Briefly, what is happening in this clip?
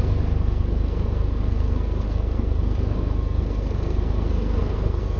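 Scania N230UD double-decker bus on the move, heard from inside the passenger saloon: a steady low diesel engine rumble with road noise and faint whines that rise and fall.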